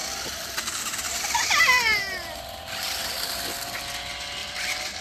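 A child's loud, high squeal falling in pitch about two seconds in, followed by the steady whine of toy remote-control monster trucks' electric motors.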